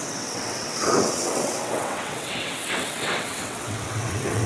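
High-pressure water spraying from a self-serve car wash wand onto a car, a steady hiss that swells about a second in and again near three seconds.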